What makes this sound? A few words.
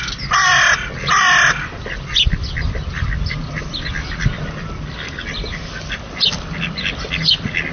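crow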